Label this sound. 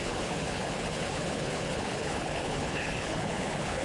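weir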